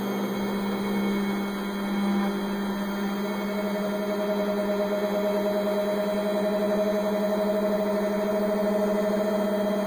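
MakerBot Replicator 5th generation 3D printer's motors running as it moves its build plate and extruder into position before printing: a steady hum, joined about three seconds in by a higher, steady whine.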